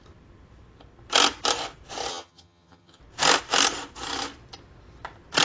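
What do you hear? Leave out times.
A hand socket ratchet on an extension clicking in several quick bursts of strokes while loosening 8 mm intercooler bracket bolts.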